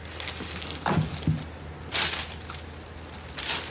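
Polka-dot shoe wrapping rustling in a few short bursts as a pair of black flats is pulled out of it: about a second in, just after two seconds, and near the end.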